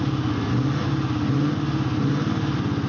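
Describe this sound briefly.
Scania R730's 16-litre V8 diesel running steadily and loud through its open side-exit exhaust pipe.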